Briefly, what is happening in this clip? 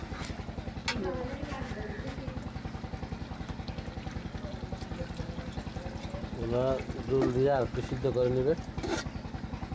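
A long metal spoon scraping and knocking against an aluminium pot as a thick curry is stirred, with the food sizzling steadily underneath.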